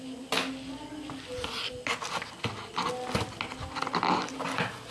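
Hands handling a cardboard box and its foam insert: a series of clicks, scrapes and rustles, loudest about four to five seconds in.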